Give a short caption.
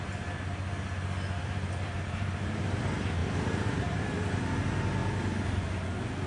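Electric pet hair clippers buzzing steadily as they shave a pug's coat, over a continuous background rumble.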